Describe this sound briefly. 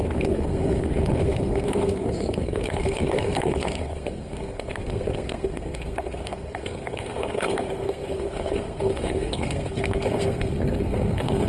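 Mountain bike riding fast down a dirt singletrack: knobbly tyres rumbling over the ground, with frequent rattles and knocks as the bike hits roots and bumps, and a steady hum.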